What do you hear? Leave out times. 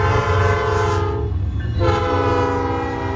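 Train horn sounding the grade-crossing signal: two long blasts, one short and one long. Under it the locomotive's low rumble grows louder as the train approaches.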